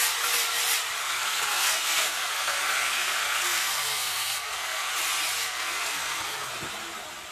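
Small electric angle grinder with a sanding disc abrading a piece of kemuning wood, a steady, loud hiss. About six seconds in it comes off the wood and the sound fades away gradually as the disc spins down.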